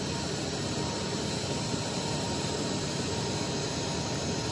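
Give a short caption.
TIG welding arc on stainless steel at 150 amps DC, run without filler rod.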